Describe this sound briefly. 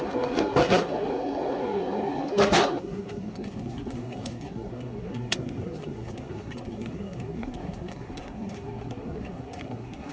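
Steady road and engine noise from a moving vehicle, with sharp knocks now and then.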